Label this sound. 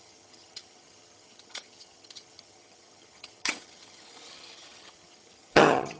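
hydrogen ignition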